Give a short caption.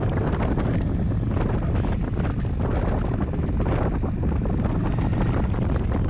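Steady wind noise buffeting the camera microphone on a moving motorcycle, with the bike's running and road noise underneath.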